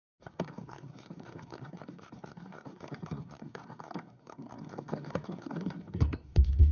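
Ratchet wrench clicking rapidly and steadily as it turns a seat-mounting bolt in the car's floor, with a raspy edge to the strokes. A few heavy low thumps near the end.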